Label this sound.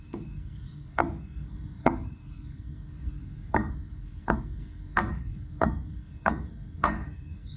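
stone mortar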